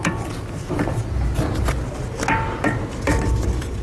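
Pliers clicking on the steel nut of an axle puller tool as it is turned on the puller's threaded rod: scattered light metallic clicks, a few with a short ring, the sharpest three in the second half.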